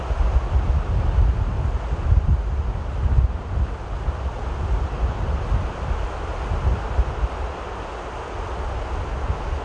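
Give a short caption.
Fast mountain river rushing over rocks, a steady wash of water noise, with wind buffeting the microphone in gusts.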